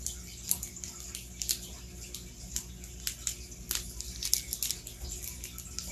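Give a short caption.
A makeup brush's packaging being handled and opened: scattered faint clicks and rustles over a low steady hum.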